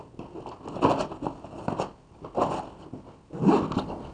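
Zipper on a canvas tool bag being pulled shut in a series of short, irregular strokes, with the fabric rustling as it is handled.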